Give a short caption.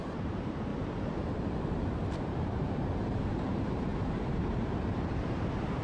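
Ocean surf breaking and washing up a beach, a steady rushing noise, with wind buffeting the microphone.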